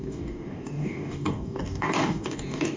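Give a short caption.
Small plastic clicks and taps of an action figure and its accessories being handled.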